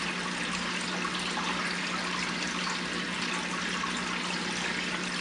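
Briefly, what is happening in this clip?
Aquarium filter and aeration running: a steady trickling, bubbling wash of water with a constant low hum underneath.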